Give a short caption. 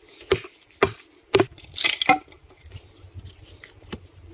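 Hand-tool work on wood: sharp knocks and strikes on timber in several quick runs of evenly spaced blows, with short pauses between.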